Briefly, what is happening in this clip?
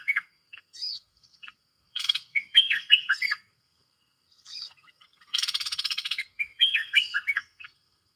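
Stripe-throated bulbuls singing.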